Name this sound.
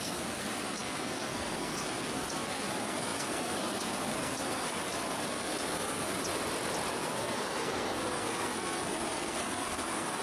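river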